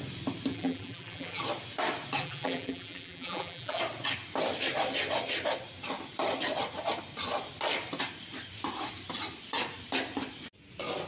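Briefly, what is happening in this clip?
Tomato and onion masala sizzling in a metal kadai while a metal spatula stirs it, scraping against the pan.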